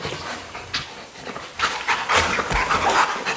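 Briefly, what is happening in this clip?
A large dog panting while it mouths and chews a plastic Jolly Ball toy, with scattered clicks and scuffs of teeth and paws on the ball.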